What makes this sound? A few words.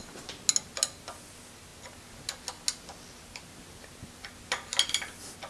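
shop machine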